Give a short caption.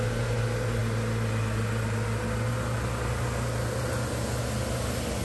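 Diesel truck engines running steadily under load as heavy trucks climb past at close range, one after another.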